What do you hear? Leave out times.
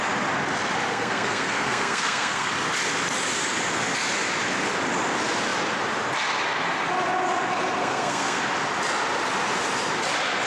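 Steady din of an ice hockey game: skate blades carving and scraping the ice and sticks clattering.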